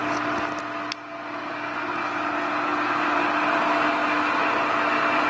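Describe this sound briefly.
Kingston HJ-1700 geared-head engine lathe running under power, its spindle and chuck turning with a steady hum and gear noise.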